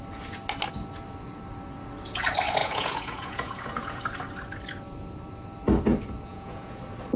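Cold brew coffee poured from a French press into a glass, a trickling pour lasting about two seconds. Before it come two sharp clicks, and after it two knocks and then one more, as things are set down on the counter.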